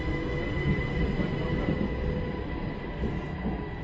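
SNCB AM08 (Siemens Desiro ML) electric multiple unit pulling away from the platform. It gives a steady low rumble with a constant high-pitched ringing tone over it.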